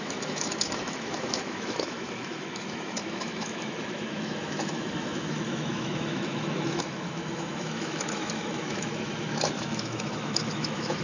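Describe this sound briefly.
Underwater sound inside a crowded wire crab trap: many crabs' shells and claws clicking and scraping against each other and the mesh in a dense, irregular crackle.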